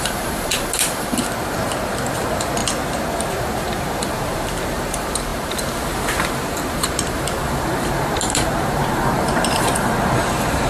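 Scattered faint metallic clicks and ticks of small screws and a small screwdriver against the metal chassis of a camcorder tape mechanism as the drum motor is screwed down, over near silence. The clicks come irregularly, the sharpest about half a second in and a close pair near the end.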